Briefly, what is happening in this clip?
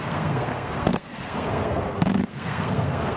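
Daytime fireworks.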